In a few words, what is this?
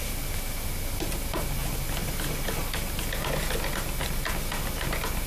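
screwdriver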